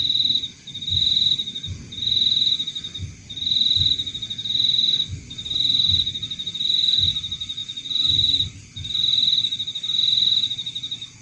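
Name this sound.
cricket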